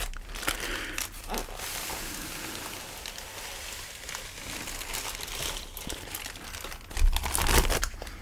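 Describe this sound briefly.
Plastic poly mailer bag and inflated air-column packaging crinkling and rustling as the rolled canvas is handled and slid out of the mailer.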